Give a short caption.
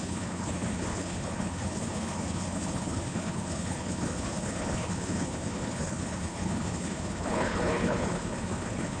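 A MARC commuter train's diesel locomotive running steadily alongside its bilevel coaches, a constant low hum with noise on top.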